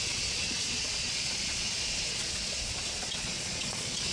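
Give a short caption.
Steady high-pitched hiss.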